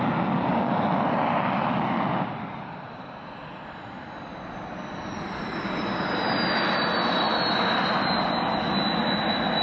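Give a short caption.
Kawasaki T-4 jet trainer's twin turbofan engines running as it holds on the runway before takeoff: a steady jet roar with a high whine.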